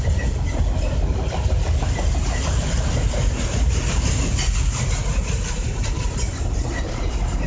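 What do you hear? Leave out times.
Autorack freight cars rolling past on the rails: a steady rumble with wheel clatter and a hiss.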